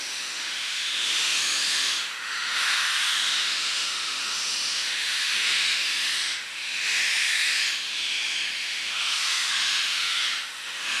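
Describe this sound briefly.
LMS Stanier Black Five 4-6-0 steam locomotive No. 5025 letting off steam.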